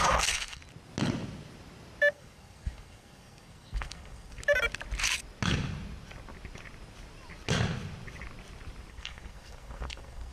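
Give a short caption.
Quadcopter drone's motors and propellers whirring, their pitch wavering up and down.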